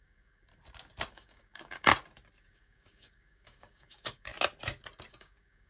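Plastic DVD case clicking open and a disc being pressed and unclipped from its hub: a string of sharp plastic clicks and snaps, the loudest about one and a half seconds in and a quick cluster near the middle.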